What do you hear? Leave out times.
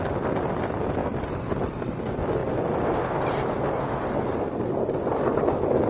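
Steady wind buffeting the microphone aboard a boat running across open sea, over the rush of the hull through the water.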